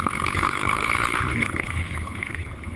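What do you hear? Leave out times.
Four-stroke race quad's engine revving hard and backing off again and again as the throttle is opened and closed, its pitch rising and falling, heard from the quad itself with wind and rough-track noise.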